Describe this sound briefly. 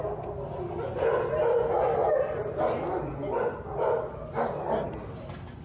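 Dogs in shelter kennels barking and yipping, with indistinct voices in the background.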